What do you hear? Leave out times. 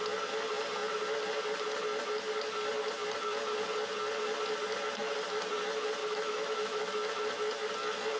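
Electric stand mixer running at a steady speed, kneading sourdough bread dough, its motor giving a steady whine.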